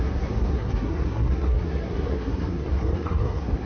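Hankyu electric train moving through the station, a steady low rumble with some clickety-clack of wheels on rail joints.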